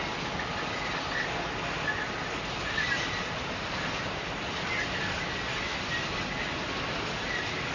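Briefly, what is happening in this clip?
Freight train of hopper wagons rolling past behind a Class 66 diesel locomotive: a steady rumble with wheels clicking over rail joints.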